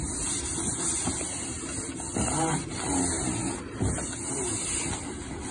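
A cloth pad scrubbing the plastic cabinet top of a Commodore 1902A monitor: a hissing swish that rises and falls with each back-and-forth stroke, with a few light knocks.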